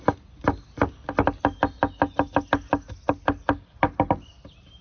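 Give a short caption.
Wide-bladed kitchen knife dicing pickled gherkins on a wooden cutting board. A few separate chops come first.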